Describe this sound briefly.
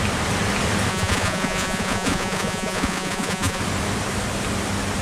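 Heavy rain falling steadily, with scattered individual drops ticking sharply on a hard surface close by.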